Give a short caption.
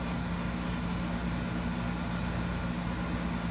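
Steady low background hum.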